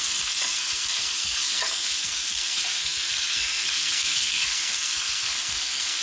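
Chicken wings deep-frying in hot oil in a cast iron skillet: a steady, even sizzle.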